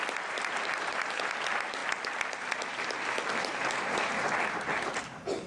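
Audience applauding, many hands clapping; the applause dies away near the end.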